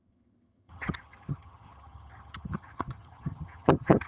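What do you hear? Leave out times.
Hard plastic clicks and knocks as side brushes are handled and pressed onto the underside of a Proscenic 850T robot vacuum.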